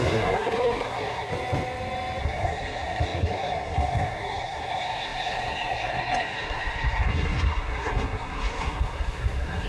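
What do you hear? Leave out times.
Chikuho Electric Railway tram pulling away from the platform.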